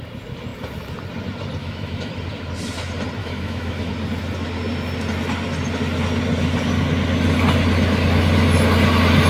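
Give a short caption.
Class 743 diesel locomotive running with a steady low engine hum, growing louder as it approaches.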